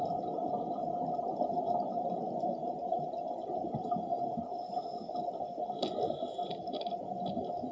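Steady underwater ambience heard through a camera's waterproof housing: a dense bubbling crackle from scuba divers' exhaled bubbles. A few faint higher ticks come about six seconds in.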